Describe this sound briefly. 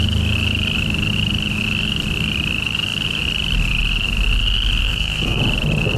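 Night ambience.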